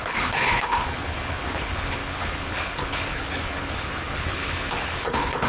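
Ball-peen hammer knocking on a steel brake disc rotor, each blow leaving a short metallic ring. A quick cluster of blows comes near the start and another near the end, with a few light ticks between.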